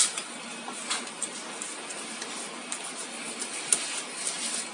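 A short hiss of spray from an aerosol can of cleaning liquid at the start, then faint rubbing and small scattered clicks as fingers work glue residue off a phone's screen glass.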